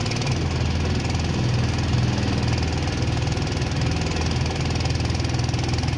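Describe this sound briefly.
Mudskipper long-tail mud motor with a 420cc single-cylinder four-stroke engine, running steadily under power.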